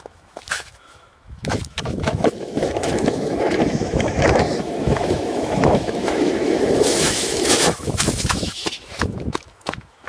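Longboard wheels rolling fast over asphalt, heard from a camera riding on the board: after a few clicks, a loud rolling rumble full of rattles and knocks starts about one and a half seconds in and lasts about seven seconds. A hiss joins it near the end as the board runs into slushy snow, then the rumble stops and only scattered knocks remain.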